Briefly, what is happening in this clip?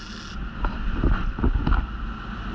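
Fishing boat running under way: a steady low engine rumble and wind on the microphone.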